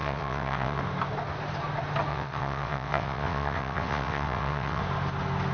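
Large Caterpillar crawler bulldozer's diesel engine running steadily while it works, with the repeated clanking and clicking of its steel tracks.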